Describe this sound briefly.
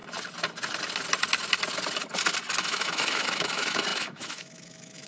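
Hand sanding of a mini motorbike's plastic tank cover with a sanding block.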